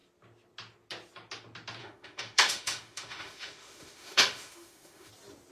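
Carrom striker and carrom men clacking against each other and the board's frame during a shot: a run of sharp clicks from about half a second in, with two loud cracks about two and a half and four seconds in.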